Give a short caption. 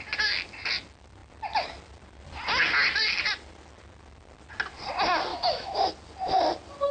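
Baby laughing in repeated short bursts of high, bouncing giggles.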